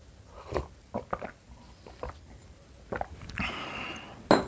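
A person eating close to the microphone: a series of sharp crunching bites and clicks, the loudest near the end, with a short rustling crunch just before it.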